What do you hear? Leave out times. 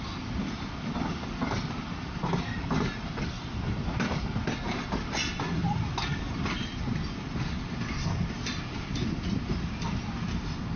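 Tezgam Express passenger coach running along the track, heard from the coach's side: a continuous low rumble with frequent clicking and knocking of the wheels over the rails.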